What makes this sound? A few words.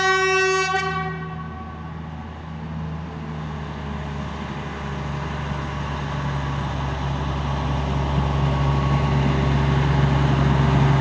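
diesel locomotive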